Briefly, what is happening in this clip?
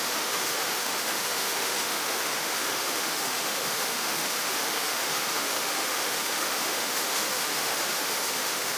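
Steady rain falling on wet pavement: an even hiss with faint scattered ticks of drops.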